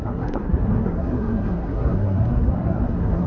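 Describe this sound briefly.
Intamin hydraulic-launch roller coaster train running along its steel track at speed: a continuous rumble of the wheels, with wind rushing over the microphone.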